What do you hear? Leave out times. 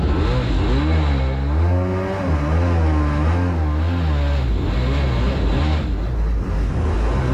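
Supercharged mini jet boat engine running at speed.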